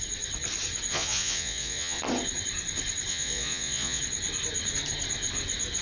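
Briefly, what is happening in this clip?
Crickets chirping in a steady high trill, with light clicks and taps of a wooden rolling pin on a steel plate as roti dough is rolled out.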